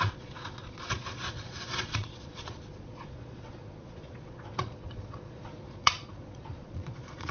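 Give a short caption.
Knife slicing a red onion on a plastic cutting board.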